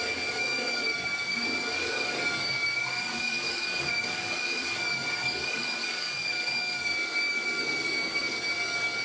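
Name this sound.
electric motor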